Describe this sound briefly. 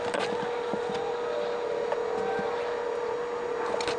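Workshop handling noises: a handful of sharp clicks and knocks.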